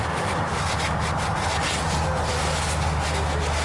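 Paper towel rubbing and rustling as a gloved hand wipes the rim of an oil filter housing clean, in irregular strokes. A steady low hum runs underneath.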